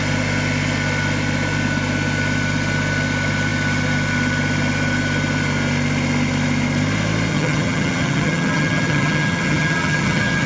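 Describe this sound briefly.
Compact utility tractor's diesel engine running steadily while working under a heavy load on its loader forks.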